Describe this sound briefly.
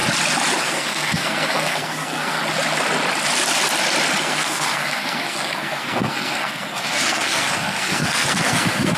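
Small waves lapping and washing onto a sandy lakeshore, swelling and easing, with a few brief knocks.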